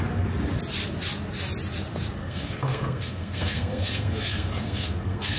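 A broom sweeping the pavement in quick, repeated scratchy strokes, starting about half a second in.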